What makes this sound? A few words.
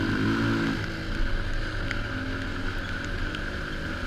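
ATV engine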